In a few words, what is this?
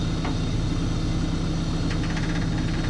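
truck engine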